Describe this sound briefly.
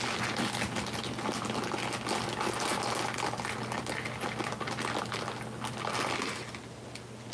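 Hands rummaging through bags and containers of craft supplies.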